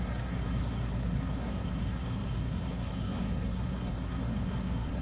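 Toro Timemaster 30-inch mower's single-cylinder engine running steadily, with no surging, after sitting for five to six months.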